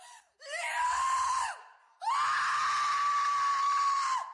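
A woman screaming: a short scream, then, about two seconds in, a long scream held at one high pitch that stops shortly before the end.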